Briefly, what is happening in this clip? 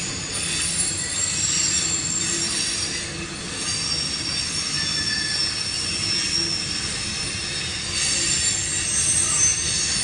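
Covered hopper cars of a CSX mixed freight train rolling past, a steady low rumble of wheels on rail with thin, high-pitched wheel squeals coming and going over it.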